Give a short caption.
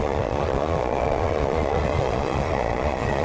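Passenger coaches of two trains crossing at speed on adjacent tracks, their wheels on the rails making a steady loud rumble.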